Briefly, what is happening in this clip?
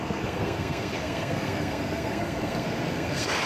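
Steady running noise of a standing three-phase electric locomotive, heard close beside its underframe.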